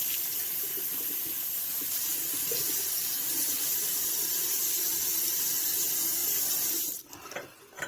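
Bathroom sink tap running steadily, shut off about six and a half seconds in, followed by a few small splashes of water.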